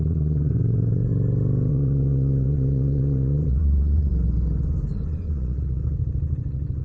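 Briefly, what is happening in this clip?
Yamaha MT-07's 689 cc parallel-twin engine and exhaust under way, heard raw without wind noise. Its pitch climbs as it accelerates and drops back several times.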